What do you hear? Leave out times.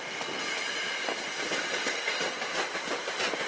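NJ Transit push-pull passenger train running through the station.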